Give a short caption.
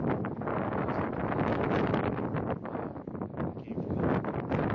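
Wind buffeting a phone's microphone in strong gusts, a loud rumbling rush that rises and falls.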